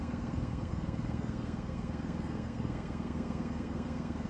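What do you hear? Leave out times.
Norwood HD36 portable bandsaw mill's gas engine running steadily.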